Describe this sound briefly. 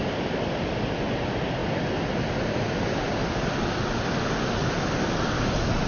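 Water pouring over a low river weir: a steady rushing wash that holds even throughout.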